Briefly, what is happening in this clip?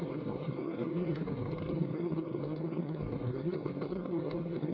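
Steady wind and tyre noise from a bicycle riding at about 30 km/h, picked up by a camera mounted on the bike.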